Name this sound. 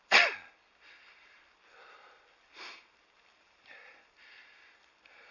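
breathing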